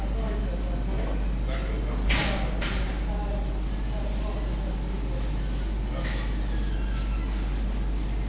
Balti Jaama Kohvik, Tallinn, Estonia - Cheburek commons
A genuine blend of pan- and post-Soviet cultures, a low-threshold eatery for all, and a genuine common of sorts, wrapped in the smell and sound of chebureki deep in the frying.